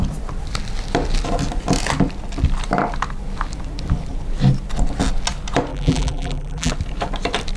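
Plastic housing of a Makita 40-volt cordless impact driver being opened and its internal parts handled: irregular clicks, taps and knocks of plastic and metal pieces.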